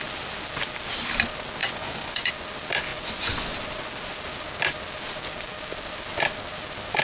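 Solar vibrating bug's small vibrating motor, taken from an Oral-B Pulsar toothbrush, firing in brief jolts that rattle against the plastic lid as short, sharp clicks at irregular intervals of about one to two seconds, some in close pairs. Each jolt is the FLED solar engine dumping its 4700 µF capacitor, charged by the lamp-lit solar cell, through the motor.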